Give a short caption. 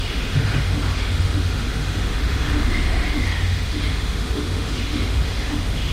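Small steel mesh sieve shaken and lightly tapped over a steel plate while sifting ground moong dal: faint, soft sounds over a steady low hum, with a few faint high chirps.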